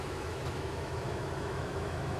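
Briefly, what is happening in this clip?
DAF XF106's 510 hp PACCAR MX-13 straight-six diesel idling steadily, heard from inside the cab as an even low rumble.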